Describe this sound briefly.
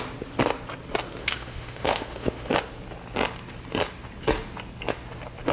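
Crispy baked pork belly skin crunching between the teeth, close to the microphone.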